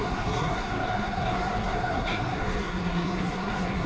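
Kintetsu 3200 series electric train running at steady speed, heard from inside the car: a constant rumble of wheels on rail with a steady high tone over it.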